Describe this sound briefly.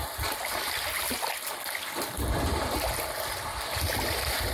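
Wind buffeting the microphone in uneven gusts, over faint splashing and sloshing of water as young elephants wrestle in a waterhole.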